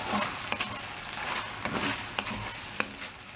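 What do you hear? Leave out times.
Beef and onion sizzling in a hot wok as a wooden spatula stirs and scrapes them, with frequent clicks of the spatula against the pan.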